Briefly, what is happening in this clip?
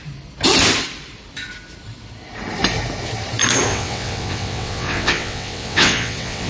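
Metal mould blocks and parts knocked and set down on a steel workbench: a series of sharp, ringing clanks.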